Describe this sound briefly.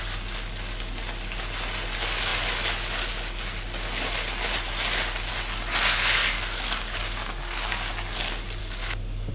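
Gritty rustling of potting soil being scooped, poured and pressed into a pot, coming in uneven spells, with a couple of sharp knocks; a steady low hum sits underneath.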